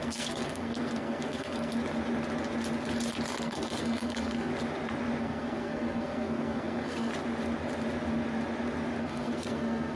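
Plastic wrapper of a Reese's peanut butter cup crinkling and tearing as it is opened, in bursts near the start and again around three and a half seconds in, over a steady low hum.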